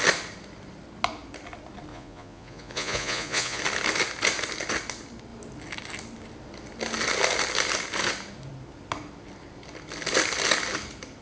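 Crinkling plastic packaging of ladyfinger biscuits as the biscuits are pulled out and laid down, in four bursts of one to two seconds each, with a couple of single sharp clicks between them.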